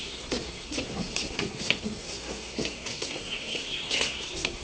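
Forest ambience: birds chirping now and then over a faint steady hiss, with a few light clicks and taps.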